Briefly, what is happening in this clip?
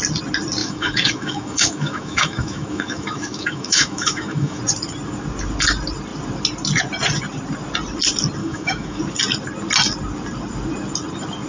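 Fried chicken being eaten by hand: quiet chewing with scattered sharp clicks and crackles.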